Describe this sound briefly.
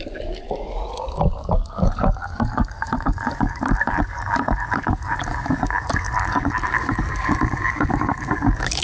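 Underwater audio from a camera on a coral reef.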